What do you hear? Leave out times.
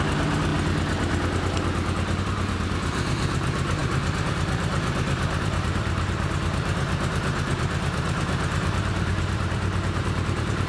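A 2006 Honda VTX1800C's 1,795 cc liquid-cooled V-twin idles steadily just after start-up.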